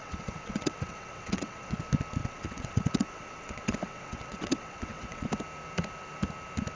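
Typing on a computer keyboard: quick, irregular key clicks, a few a second, as a line of text is typed. A thin, steady high tone runs behind the clicks.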